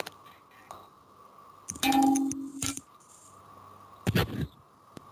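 A few sharp clicks and two louder clattering clinks, the first about one and a half seconds in with a brief ringing tone, the second about four seconds in, over a faint steady hum.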